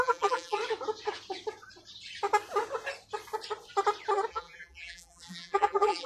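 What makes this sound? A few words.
chicken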